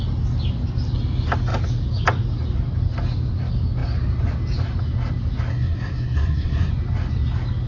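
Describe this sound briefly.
Birds chirping, short high calls scattered throughout, over a steady low hum. A hex key works the brake caliper bolts by hand.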